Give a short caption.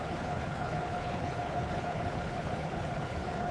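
Cooling fans of a Cray XE6/XK7 supercomputer's cabinets running.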